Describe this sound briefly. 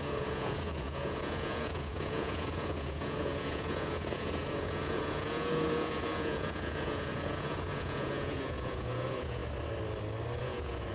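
Ski-Doo Summit snowmobile's two-stroke engine running steadily under the rider, its pitch wavering up and down with the throttle as the sled travels along a snow trail.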